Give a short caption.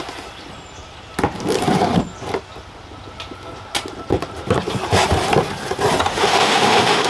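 A cardboard box being torn open by hand: scratchy tearing and rustling in irregular bursts with short pauses and sharp crackles.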